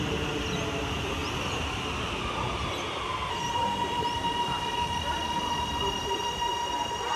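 High Capacity Metro Train (electric suburban train) moving slowly past along the platform, its wheels and running gear rumbling on the track. About three and a half seconds in, a high whine slides slightly down in pitch and settles into a steady tone, which fades just before the end.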